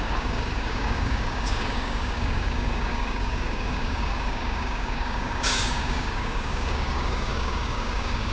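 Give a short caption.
New York City Transit bus engine running and pulling away amid street traffic, a steady low rumble.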